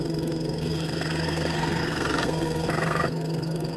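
Ridgid scroll saw running, its reciprocating blade cutting a pine grip blank with a steady hum. The saw stops right at the end.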